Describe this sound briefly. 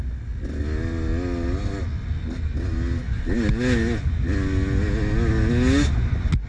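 Enduro dirt bike engine revving up and falling back again and again as the rider opens and closes the throttle on a rough dirt trail, over a constant low rumble.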